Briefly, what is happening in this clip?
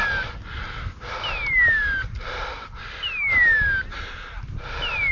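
A pointing dog's beeper collar sounding its point-mode tone.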